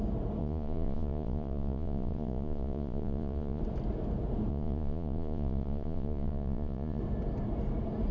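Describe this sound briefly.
Steady road and engine noise of a car cruising at highway speed, heard from inside the cabin, with a low hum.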